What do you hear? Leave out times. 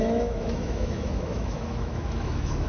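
Car engines on a tight cone course, revving up and dropping back again and again as the car accelerates and slows between turns.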